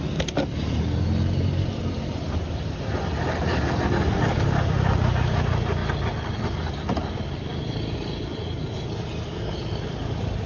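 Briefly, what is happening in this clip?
Street traffic going by, a low rumble that swells and fades as vehicles pass.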